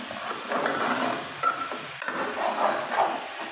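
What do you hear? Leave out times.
Curry sizzling in an aluminium pot while a metal ladle stirs it, scraping and knocking against the pot now and then.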